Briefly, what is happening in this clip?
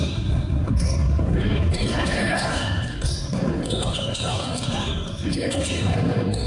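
Basketball being dribbled on a wooden gym floor during live play, with players' shoes squeaking and players calling out.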